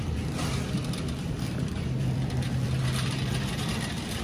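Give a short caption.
Shopping cart rolling along a grocery store aisle: steady wheel rumble and rattle of the wire basket.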